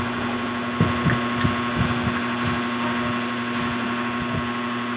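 Irregular soft, low chewing thuds from people eating French fries, over a steady electrical hum.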